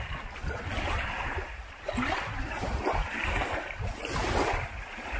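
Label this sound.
lake waves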